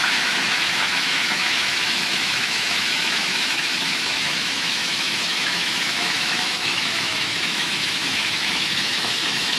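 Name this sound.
frying food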